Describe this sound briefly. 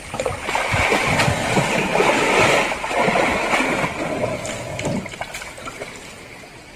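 Asian elephant wading in a shallow river, its legs splashing and sloshing the water in irregular splashes.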